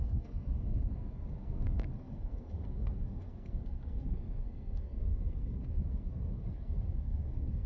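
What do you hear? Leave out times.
Steady low rumble of a car on the road, heard from inside the car.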